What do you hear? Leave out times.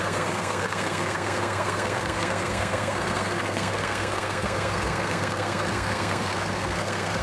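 Steady rush of spring water pouring from an inlet into a small swimming pool, the water in the pool churning.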